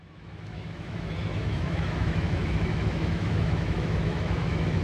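Light limited super stock pulling tractor's engine idling steadily, fading in over the first two seconds.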